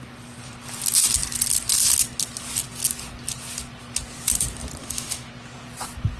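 Soft rustling and crackling of polyester fiberfill being stuffed and packed into a cloth sock, in irregular bursts with a few light clicks.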